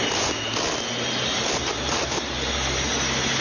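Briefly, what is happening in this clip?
Hand-held DeWalt angle grinder in a dust shroud grinding a concrete floor, a steady rough grinding noise with a high motor whine, now and then a knock as it bumps the surface. It is grinding off the loose, scaled surface of freeze-thaw-damaged concrete before repair.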